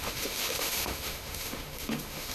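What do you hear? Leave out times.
A parcel's plastic shipping wrap being cut, torn and peeled back by hand.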